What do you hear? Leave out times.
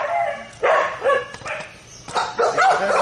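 Dog barking in a rapid series of short barks.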